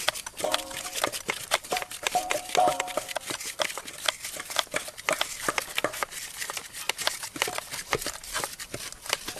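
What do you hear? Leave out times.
Kitchen knife chopping red chili peppers on a round wooden chopping block, many quick irregular taps of the blade on the wood.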